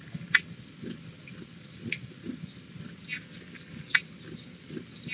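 Kittens playing and scrambling on a blanket in their wire pen: soft rustling with a few sharp clicks about a second or more apart.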